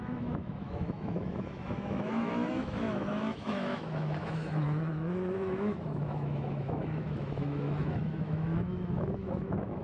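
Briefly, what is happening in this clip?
Race car engines running hard around a circuit, their pitch rising and falling as the cars accelerate, shift and pass by, with more than one engine heard at once.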